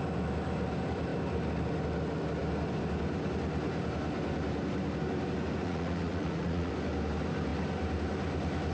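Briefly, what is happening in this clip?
EMD diesel freight locomotives passing close by, their two-stroke engines running hard over the steady rumble and clatter of the train.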